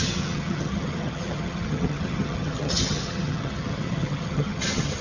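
Panasonic CU-PV24SKH air conditioner outdoor unit running with a steady low hum during R410A recharging. Three short hisses cut across it, at the start, about three seconds in and near the end.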